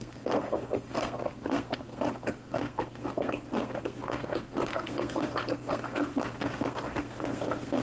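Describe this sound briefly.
Close-up mouth sounds of eating boiled pork with seasoned dried radish strips (mu-mallaengi).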